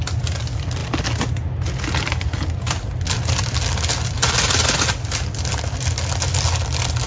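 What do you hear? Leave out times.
Clear plastic bags rustling and crinkling as pieces of chiffon rusk are slipped into them and handled.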